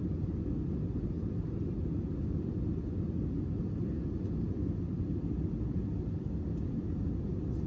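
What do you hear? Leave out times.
Steady low rumble of airflow and engines inside the economy cabin of an Airbus A320neo with Pratt & Whitney PW1100G geared turbofans, descending with its wing speedbrakes raised.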